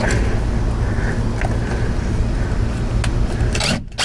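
DeWalt cordless drill/driver run in short bursts to back out a screw from the car's plastic fender liner, with a couple of sharp clicks and two louder knocks near the end, over a steady low hum.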